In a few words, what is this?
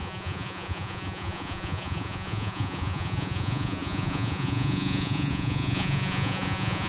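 truck engine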